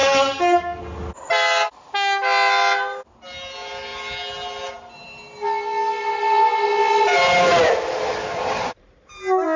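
A run of short clips of British mainline trains sounding two-tone horns. Each blast steps between a higher and a lower note, and each clip cuts off abruptly. About seven and a half seconds in, a train rushes past loudly while its horn drops in pitch.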